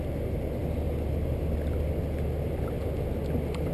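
Steady low rumble of wind on the microphone, with a few faint clicks near the middle and near the end.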